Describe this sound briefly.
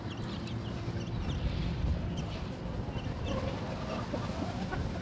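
Chickens clucking faintly, with short high chirps here and there.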